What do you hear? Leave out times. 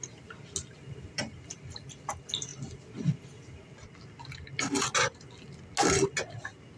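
Soup simmering in a steel wok, with many small ticking pops, and a steel ladle stirring and clinking against the wok.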